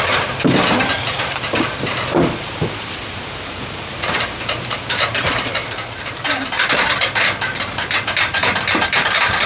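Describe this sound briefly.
Irregular knocks, rattles and clatter of an extension ladder and a long metal chimney pipe being handled as a man climbs the ladder with the pipe.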